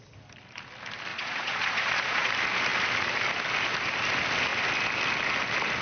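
Large audience applauding, swelling about a second in and then holding steady.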